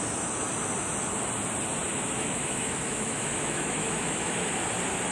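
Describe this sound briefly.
Steady outdoor background noise: a dense rushing sound under a constant shrill high band.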